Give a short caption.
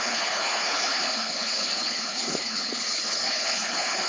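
Caterpillar 924H wheel loader's diesel engine running under load as it pushes a heap of soil with its bucket: a steady drone that grows slightly louder as the machine comes closer.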